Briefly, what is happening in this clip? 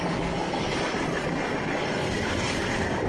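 River water swirling and gurgling in a whirlpool as it is sucked down into a pipe, with wind rumbling on the microphone.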